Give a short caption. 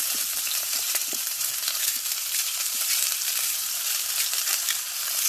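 Meat frying in a pan over a portable gas stove burner, a steady sizzle with a few light clicks.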